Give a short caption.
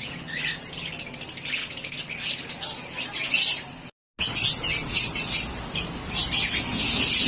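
Many small caged parrots, lovebirds and budgerigars, chattering together in a dense stream of high-pitched chirps and squawks.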